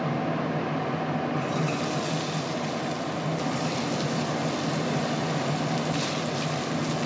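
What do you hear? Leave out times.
Vegetables sizzling in a stainless-steel wok as they are stir-fried, over a steady low hum.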